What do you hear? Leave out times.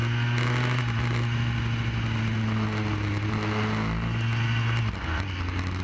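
Motorcycle engine heard from an onboard camera at track speed, its pitch climbing under acceleration and falling off for corners, with several sudden pitch jumps at gear changes, over steady wind noise.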